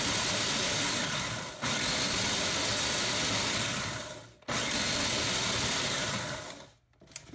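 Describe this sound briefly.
Countertop food processor grinding baked, dried eggshells into grit.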